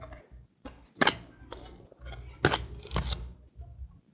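Football trading cards being flipped through by hand: a handful of quick flicks and slides of card against card, about four in all.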